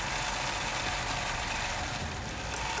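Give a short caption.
Simaru SM-20U73 industrial zigzag sewing machine running at a steady speed, stitching a decorative zigzag pattern through fabric.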